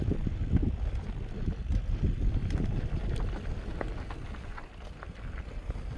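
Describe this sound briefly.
Mountain bike riding a trail: wind buffets the camera microphone over the rumble of tyres, with scattered clicks and rattles from the bike.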